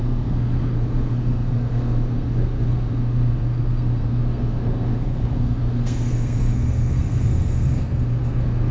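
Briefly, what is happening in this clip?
A limited express electric train standing at a station, its onboard equipment giving a steady low hum.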